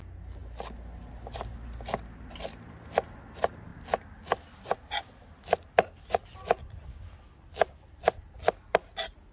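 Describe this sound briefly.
A kitchen knife chopping fresh green herbs on a plastic cutting board.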